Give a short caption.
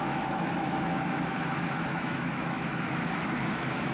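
Small go-kart engines running continuously as karts lap the track.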